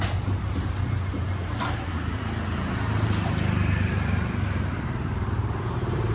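Road traffic passing on the street, a steady engine rumble, with two light clicks about half a second and one and a half seconds in.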